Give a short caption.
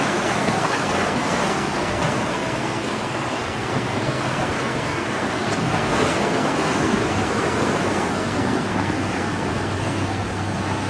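Large sportfishing yachts' diesel engines running with a steady low drone as the boats plough through rough water, with the rush of spray, waves and wind.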